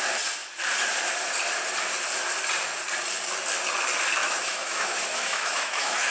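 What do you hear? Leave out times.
Small children's bicycle with training wheels rolling and rattling steadily over a hard stone floor.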